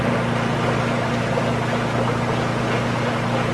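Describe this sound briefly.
Steady outdoor background: an even hiss with a low, unchanging hum underneath and no distinct events.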